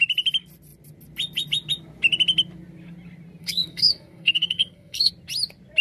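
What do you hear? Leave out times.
Greater green leafbird (cucak ijo) singing hard: a lively string of short, sharp phrases of rapid chirps, trills and quick whistles, with brief pauses between bursts.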